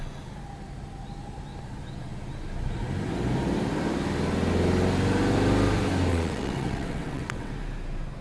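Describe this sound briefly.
Subaru Legacy Touring Wagon 2.0 Blitzen 2005's EJ20 flat-four boxer engine starting and settling to idle.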